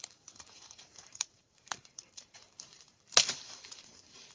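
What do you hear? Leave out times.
Log fire crackling as kindling burns along a large log laid for a nodya: a dense, irregular run of small snaps and ticks, with a few louder pops.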